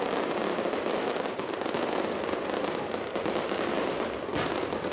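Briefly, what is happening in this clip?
Fireworks display going off: aerial shells bursting among ground fountains, giving a loud, dense, unbroken crackle of many rapid pops and bangs.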